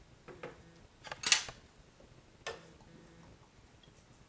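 A few sharp clicks and clinks as a soy sauce bottle and a metal measuring spoon are handled, three in all, the loudest about a second in and the last one ringing briefly.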